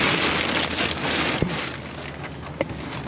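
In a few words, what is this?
plastic sheet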